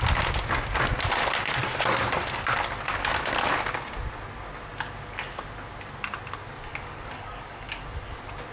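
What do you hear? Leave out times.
Shredded mozzarella being sprinkled by hand into an aluminium foil tray, with a plastic cheese bag crinkling.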